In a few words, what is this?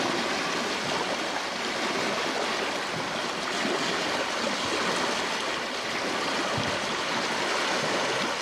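waves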